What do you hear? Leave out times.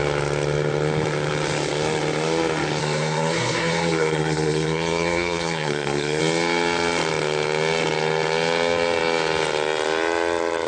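Half-scale radio-controlled aerobatic airplane's engine and propeller running in flight.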